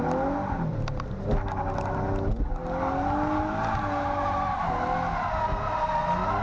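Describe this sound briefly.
Nissan 370Z's 3.7-litre V6 revving up and down repeatedly through a drift, heard from inside the cabin, with the tires squealing over it.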